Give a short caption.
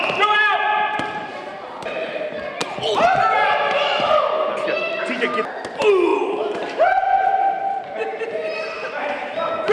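Players shouting, yelling and screaming through a dodgeball game, with two high held screams, while rubber playground balls bounce and smack on the hardwood gym floor. It all echoes in the large hall.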